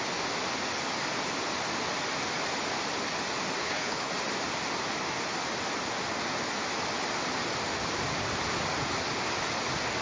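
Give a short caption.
Water pouring over a small weir in a wide sheet, a steady, even rushing that does not change.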